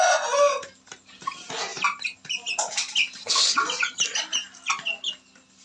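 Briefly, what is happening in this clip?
Chickens calling.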